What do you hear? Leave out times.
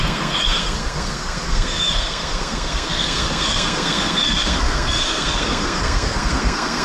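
Open meadow ambience: a small bird repeating short chirps over a steady rush of wind.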